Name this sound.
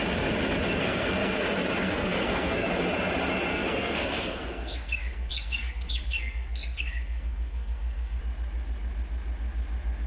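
train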